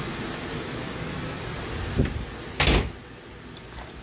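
Wooden cabinet door being shut: two knocks under a second apart, the second louder and sharper. A steady low hum underneath drops off after the second knock.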